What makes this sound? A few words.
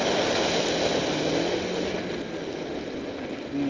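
race car engine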